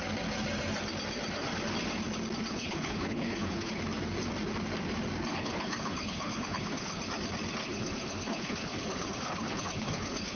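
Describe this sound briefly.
Hitachi Zaxis 200 hydraulic excavator's diesel engine and hydraulics running steadily while the machine works.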